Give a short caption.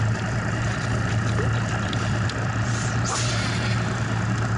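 Steady low hum of a bass boat's electric motor running, with a few faint clicks.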